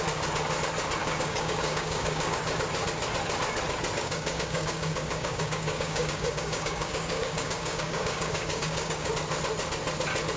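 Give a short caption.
Steam traction engine on tracks running, with a rapid, even clatter over a steady low hum.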